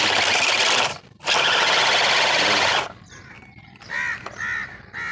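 Plastic toy tractor and loaded toy trailer rolling over sand: a gritty scraping rattle of wheels on grit, in two bursts with a short break between them. After that, a crow cawing repeatedly, about two caws a second.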